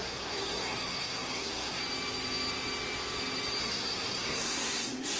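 Steady hum of machine-shop equipment with a thin, constant high whine. About four and a half seconds in come three short, loud bursts of hiss.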